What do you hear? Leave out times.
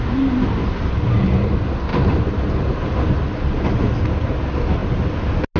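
Steady low rumble of a Matsumoto Electric Railway Kamikochi Line train running, heard from inside the car.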